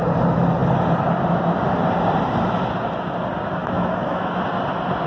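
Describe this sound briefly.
Road traffic passing on a nearby street: a steady rush of vehicles.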